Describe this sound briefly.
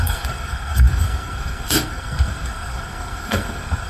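Scattered light clicks and taps as a plastic mirror dash cam and its mounting bracket are handled on a desk.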